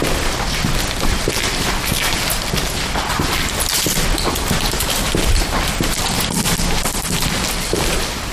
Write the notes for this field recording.
walk inside the tunel, former railway tunel, recently open for bikers and walkers.